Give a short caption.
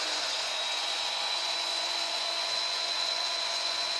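XIMA CA-28 magnetic-base drill running a 14 mm twist bit through 5 mm steel plate.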